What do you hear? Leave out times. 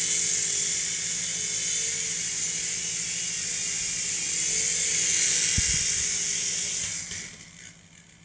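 Revell Roxter RC helicopter's small electric motors and rotors spinning with a steady high whine and hiss.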